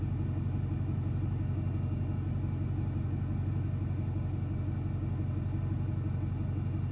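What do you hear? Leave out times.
An engine running steadily at an even idle.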